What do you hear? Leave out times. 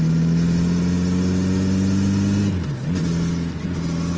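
Kawasaki Z900RS inline-four engine through its stock full exhaust under way.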